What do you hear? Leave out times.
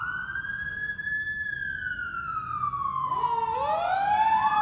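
Fire engine sirens wailing.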